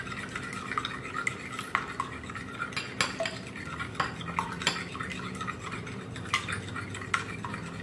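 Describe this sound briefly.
A metal fork beating raw eggs in a bowl, with quick, irregular clinks of the fork against the bowl's side.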